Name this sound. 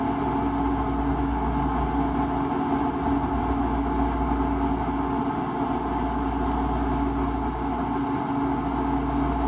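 hum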